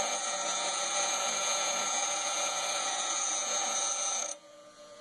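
Bench grinder wheel grinding down the outside of a metal L-shaped wrench, throwing sparks: a loud, steady grinding whine. It stops suddenly about four and a half seconds in, leaving a quieter steady hum.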